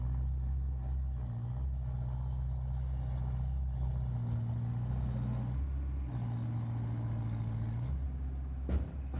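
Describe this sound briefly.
Diesel engines of a Hyundai 5-ton tipper dump truck and a small Komatsu D20A crawler bulldozer running together while the truck dumps soil from its raised bed and pulls forward. The engine note steps up and down several times, and there is a single sharp knock late on.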